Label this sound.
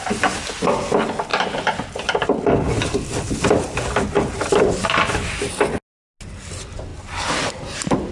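hand tool work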